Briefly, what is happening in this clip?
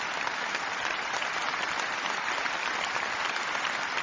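Sustained applause from many people clapping, dense and steady.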